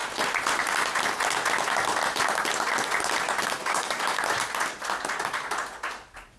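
Audience applauding, dense clapping that dies away about five and a half seconds in.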